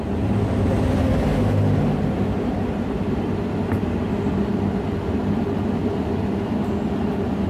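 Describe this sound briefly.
Steady whirring hum of a small motor or fan.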